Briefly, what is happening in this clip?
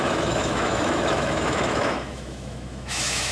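Borewell drilling rig hammering into the ground: a loud, dense, rapid hammering with machine noise.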